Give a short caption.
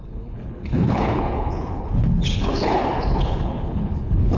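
Squash rally: the ball smacking off the rackets and the court walls in a run of sharp impacts.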